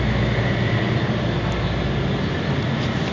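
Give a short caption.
A motor vehicle's engine running with a low hum, slowly fading away.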